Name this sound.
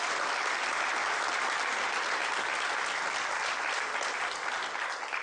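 applause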